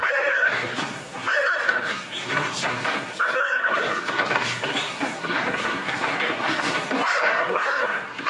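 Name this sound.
dog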